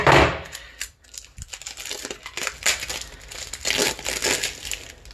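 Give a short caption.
Wrapping on a new tarot card deck being torn and crinkled as the deck is opened.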